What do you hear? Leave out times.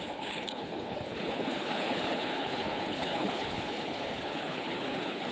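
Small waves breaking and washing up a pebble shore.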